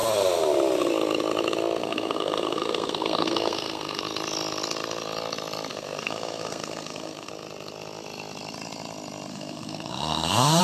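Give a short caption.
Chainsaw running at high revs with a steady pitch.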